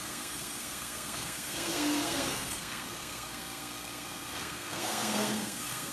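Yang YVM-1000H CNC vertical machining center running with a steady hum. Twice, about one and a half seconds in and again about four and a half seconds in, a louder whine of the axis drives rises and falls for about a second as the spindle head makes a rapid move.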